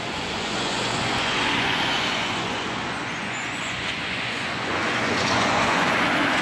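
Road traffic: cars passing by on the street, one rising and fading about one to two seconds in and a louder one near the end.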